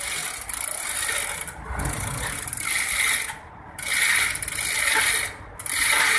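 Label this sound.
scraping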